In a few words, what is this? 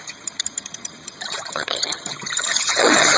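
fish splash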